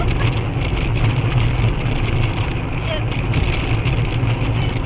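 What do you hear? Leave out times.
Steady low rumble of engine and road noise inside a moving car, with faint voices under it.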